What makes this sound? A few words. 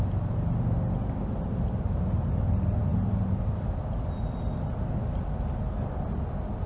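road traffic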